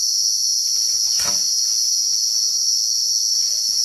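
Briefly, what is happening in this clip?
A steady, high-pitched drone of insects in the forest.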